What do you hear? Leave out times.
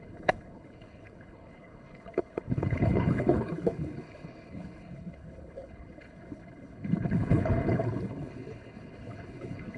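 Scuba diver breathing through a regulator underwater.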